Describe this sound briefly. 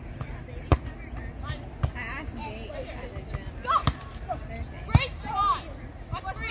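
Beach volleyball rally.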